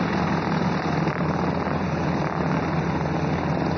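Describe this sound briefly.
North American T-6 Texan's nine-cylinder Pratt & Whitney R-1340 radial engine running at taxi power, a steady propeller-driven drone.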